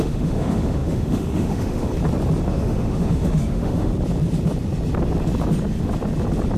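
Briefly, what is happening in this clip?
Passenger train running at speed, heard from a coach window: a steady rumble of wheels on rails, with clicks now and then as the wheels pass over rail joints.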